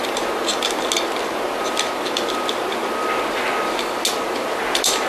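Nylon trimmer line being wound by hand onto an aluminium brushcutter head: faint rubbing with scattered light clicks, and two sharper clicks near the end.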